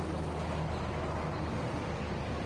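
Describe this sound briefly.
A heavy truck pulling a flatbed semi-trailer passes close by on the road.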